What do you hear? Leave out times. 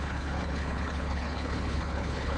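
The skid steer loader's Isuzu diesel engine idling steadily.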